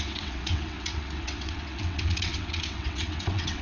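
Plastic parts of a Hasbro Transformers Combiner Wars Streetwise figure clicking as it is handled and its pieces are pressed into place to finish its car mode. The clicks are irregular, with a quick cluster a little past halfway, over a low steady rumble.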